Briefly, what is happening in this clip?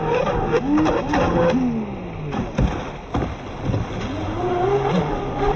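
RC powerboat's twin brushless electric motors whining at speed, the pitch rising and falling with throttle and as the boat passes, over the hiss of water spray.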